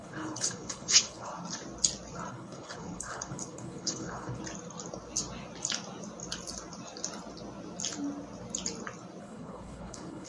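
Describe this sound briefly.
Close-miked eating sounds of a person eating butter garlic shrimp by hand: wet chewing, lip and finger smacks, and scattered small clicks and crackles as a shrimp's shell is peeled off with the fingers.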